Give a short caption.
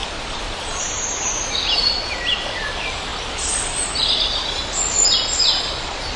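A forest stream running over rocks, with many birds chirping and calling over the water.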